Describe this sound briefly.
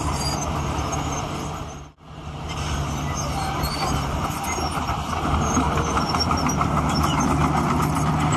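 Heavy diesel earthmoving machinery, dump truck and bulldozer, running steadily under load, with a continuous low engine drone.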